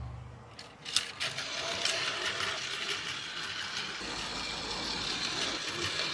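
Battery-powered Plarail toy train running on plastic track: its small motor and gears whir steadily, with a few sharp clicks about a second in.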